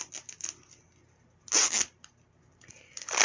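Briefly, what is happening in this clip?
Wrapper layers of an L.O.L. Surprise toy ball being torn and crinkled by hand in short, irregular bursts with scattered clicks.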